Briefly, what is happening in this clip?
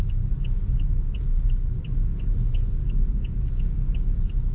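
Steady low engine and road rumble heard from inside a car's cabin while driving in traffic.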